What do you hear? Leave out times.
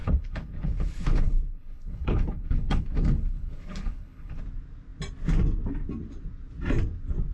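Irregular knocks and thumps.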